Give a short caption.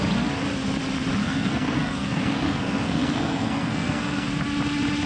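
Multirotor drone's motors and propellers whining steadily, heard close up from the drone's own onboard camera.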